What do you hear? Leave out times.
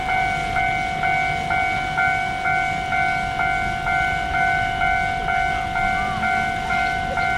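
DT668 steam locomotive running with its train, a steady rhythmic beat under a continuous high ringing tone.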